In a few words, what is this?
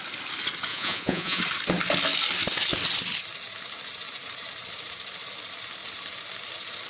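toy train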